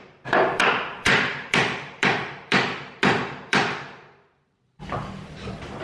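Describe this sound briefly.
Hammer blows on a thick wooden shelf, tapping it onto its hidden steel-rod supports in the wall.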